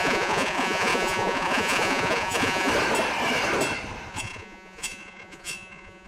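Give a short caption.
Adtranz-Bombardier class 220 diesel locomotive and its passenger coaches passing close by.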